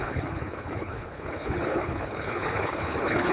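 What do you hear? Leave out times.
Jet engine noise from a Boeing 747-200 freighter's four Rolls-Royce RB211 turbofans on final approach with gear down.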